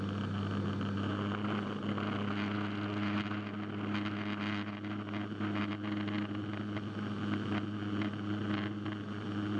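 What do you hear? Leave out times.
C-130 Hercules turboprop engines and propellers running on the landing roll: a steady low propeller drone with a buzzing overtone.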